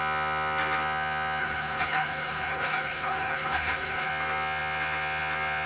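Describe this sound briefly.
A children's battery electric toothbrush buzzing steadily as it lies in an aluminium foil takeaway tray floating on water; its vibration is what pushes the tray along as a boat.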